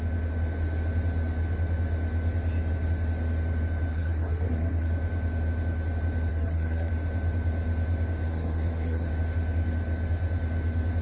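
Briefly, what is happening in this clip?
Diesel engine of a stationary Korail Mugunghwa-ho train idling at a steady low drone, with a faint steady high whine above it.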